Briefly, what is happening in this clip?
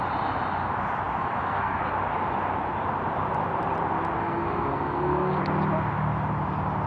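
Steady outdoor road-traffic noise.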